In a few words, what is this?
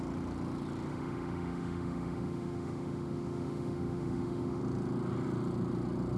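engine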